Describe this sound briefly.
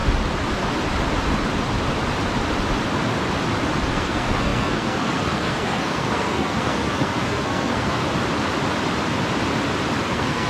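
Fast mountain creek in heavy flow, whitewater rushing over rocks.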